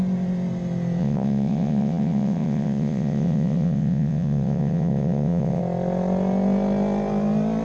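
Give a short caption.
Yamaha YZF-R3's parallel-twin engine heard on board at track speed. Its note slowly rises and falls through the corners, with a few brief breaks in the note, over wind rush.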